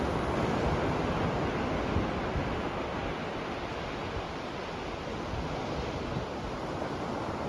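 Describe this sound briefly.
Ocean waves breaking and washing up on a sandy beach: a continuous rushing surf that slowly swells and eases in loudness.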